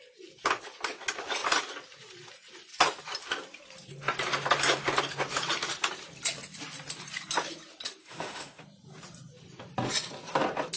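Steel parts of dismantled metal shears being washed by hand in a plastic tub of soapy water: irregular clinking and clattering of metal against metal and against the tub, mixed with water sloshing.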